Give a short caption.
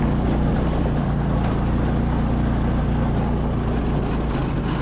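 Off-road go-kart's small engine running as the kart is driven over a dirt trail.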